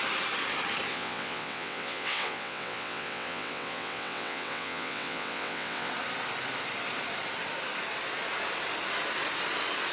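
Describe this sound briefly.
Heavy diesel machinery running.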